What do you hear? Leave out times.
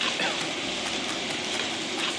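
Garlic and sliced onions sizzling in hot oil in a steel wok, with a metal ladle stirring and scraping against the pan in scattered clinks.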